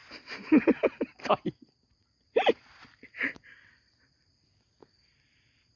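A few short vocal sounds in the first four seconds: a quick run of about five pulses, a sharp burst, then a call that falls in pitch. Under them is a steady high-pitched insect buzz.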